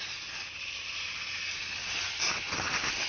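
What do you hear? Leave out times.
Bicycle rolling along a paved road.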